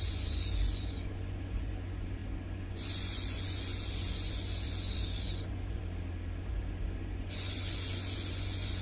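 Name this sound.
shushing voice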